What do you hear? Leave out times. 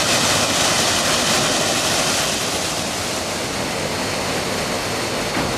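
Fountain water pouring off a ledge into its basin: a steady rush of splashing water.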